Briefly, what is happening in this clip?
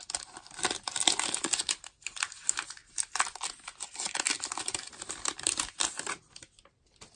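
Foil wrapper of a Topps baseball card pack being torn open and crinkled by hand.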